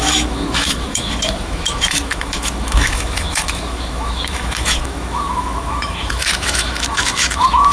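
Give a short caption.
Small steel screwdriver tip tapping and scraping against an aluminium brake hub and a metal grease can while thick grease is packed into the hub and gear teeth: a run of light, irregular clicks and ticks.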